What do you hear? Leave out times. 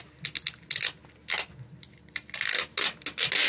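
Cardboard and tape being handled: a rapid series of scrapes and clicks.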